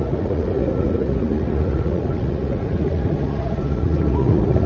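Deep, steady rumbling drone of a 'sound of space' track, with faint held tones above it. The track is electromagnetic recordings converted into audible sound, and it swells slightly about four seconds in.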